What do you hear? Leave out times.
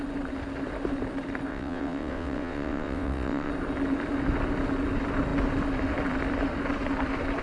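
Mountain bike rolling down a packed-dirt fire road: steady tyre and drivetrain noise with wind on the microphone and a constant low hum underneath.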